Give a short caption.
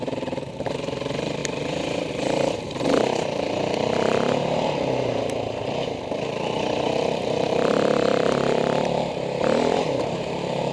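Dirt bike engine running on a motocross track, its pitch rising and falling as the throttle opens and closes through the turns and jumps.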